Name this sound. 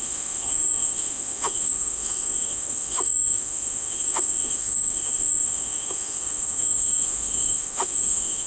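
insects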